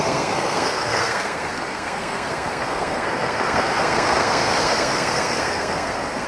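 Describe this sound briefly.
Storm waves breaking against a concrete seawall and washing over the embankment.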